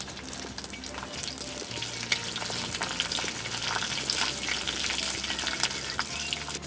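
Garlic, mustard seeds and curry leaves sizzling and crackling in hot oil in a black iron kadai, stirred with a wooden spatula. The crackling dies down near the end.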